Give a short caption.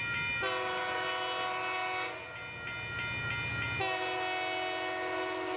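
Horn of a Union Pacific GP40N diesel locomotive, a chord of several notes, sounded as the train approaches: long, long, short, long, the grade-crossing signal.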